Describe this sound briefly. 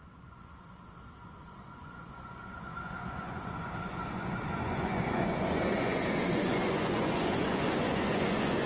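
Freight train approaching and passing on the rails.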